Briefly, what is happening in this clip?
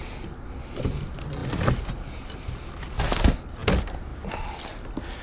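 Gear handling in a plastic fishing kayak while a hooked bass is brought to the landing net: scattered knocks and clicks of the net and rod against the hull.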